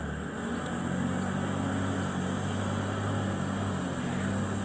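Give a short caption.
Heavy diesel engines of a JCB wheel loader and a loaded dump truck working hard as the loader pushes the truck out of the mud.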